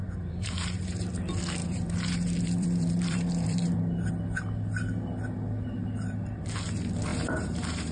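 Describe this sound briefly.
A hand squishing and tossing shredded boiled shark meat with spices and grated coconut in a ceramic dish, a soft, crackly squelching with a few sharp clicks, over a steady low hum.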